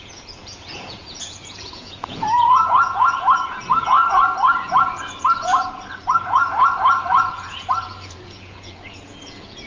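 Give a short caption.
Plains zebra barking call.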